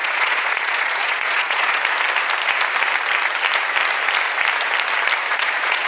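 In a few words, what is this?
applause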